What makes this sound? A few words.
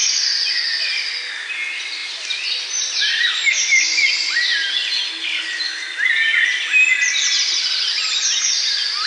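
songbird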